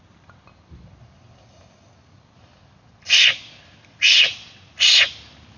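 Three sharp, forceful breaths about a second apart, a lifter bracing for a heavy one-arm kettlebell press.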